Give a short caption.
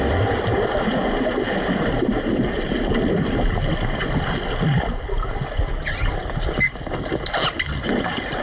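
Water heard through an underwater camera: a constant muffled churning and gurgling of bubbles and water stirred by swimmers kicking with fins, with scattered dull knocks.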